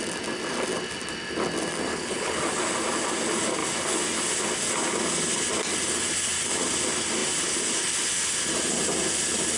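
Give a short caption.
Oxyacetylene welding torch flame hissing steadily as a weld is laid with a filler rod.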